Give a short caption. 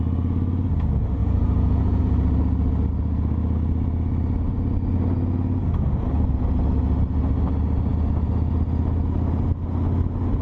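Kawasaki Vulcan 2000's 2-litre V-twin engine running under way. Its pitch climbs as the bike accelerates and drops back a few times.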